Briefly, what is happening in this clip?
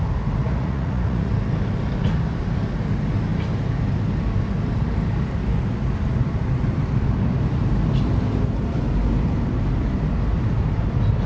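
Diesel engine of heavy earthmoving machinery running steadily, loud and low-pitched.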